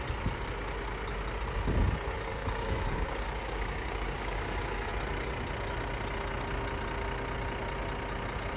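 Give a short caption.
Scania R124 400's straight-six diesel engine idling steadily.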